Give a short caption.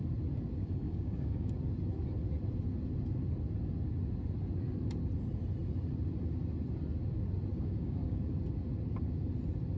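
Cabin noise of an Airbus A320neo landing: a steady low rumble of jet engines and airflow, heard from a window seat.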